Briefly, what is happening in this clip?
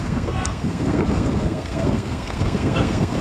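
Wind buffeting the camera microphone: a steady, loud low rumble.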